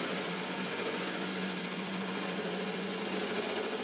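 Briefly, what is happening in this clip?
Metal lathe running, its cutting tool scraping the face of a spinning metal part for a truck axle repair.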